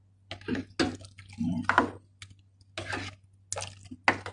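A spoon stirring chopped vegetables in a pot with a little water: irregular short wet squishes and light clicks of the spoon against the vegetables and pot.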